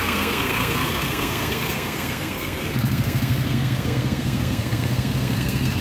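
Bus engine running as the bus moves off, with road-vehicle noise. About two and a half seconds in, a louder, steady low engine hum takes over.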